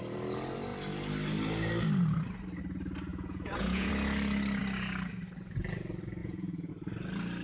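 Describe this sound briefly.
110cc quad (ATV) engine revving up and down as it is ridden around a lawn, its pitch rising and falling again and again with the throttle and growing louder as it passes close.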